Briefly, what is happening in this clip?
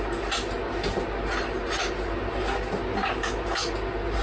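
Scattered light clicks and knocks, about a dozen at irregular intervals, from handling around a small pull-start dirt bike whose engine has failed to start and is not running.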